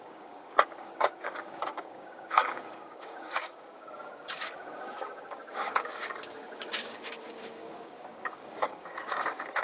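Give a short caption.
Scattered light clicks and knocks at irregular intervals over a faint background hiss.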